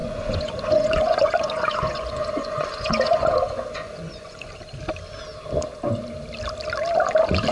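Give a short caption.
Sea water heard through an underwater camera: muffled sloshing and gurgling bubbles over a steady hum.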